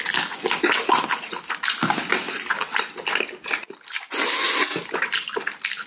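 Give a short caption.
Close-miked eating sounds: wet chewing and slurping of pork-bone soup and radish kimchi, in irregular bursts.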